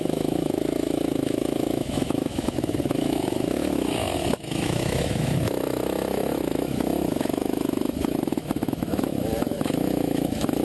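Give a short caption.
Off-road motorcycle engine running on a trail ride, its pitch rising and falling with the throttle, with frequent short knocks and rattles from the bike over the bumps.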